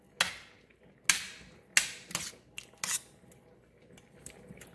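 Metal spoon knocking and scraping against a stainless steel frying pan while stirring meatballs in thick tomato sauce: a handful of sharp, irregular clinks, the loudest in the first three seconds and fainter ones towards the end.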